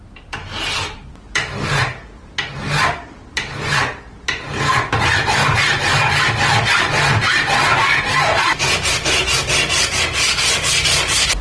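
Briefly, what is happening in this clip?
Hand file scraping back and forth across the rusty steel jaw of an antique adjustable wrench held in a vise.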